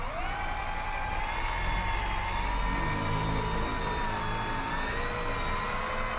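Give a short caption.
Cordless drill fitted with a foam polishing pad, buffing polishing compound into the painted plastic of a motorcycle fender.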